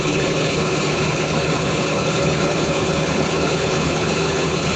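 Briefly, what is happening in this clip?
Farm tractor's diesel engine running steadily under load as it hauls a trailer full of oil palm fruit bunches up a steep dirt slope.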